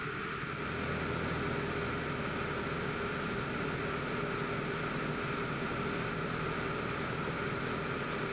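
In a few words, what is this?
light aircraft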